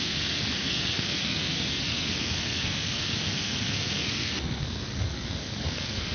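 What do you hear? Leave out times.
Steady, loud rush of muddy floodwater pouring over a rock face in a torrent, mixed with heavy rain.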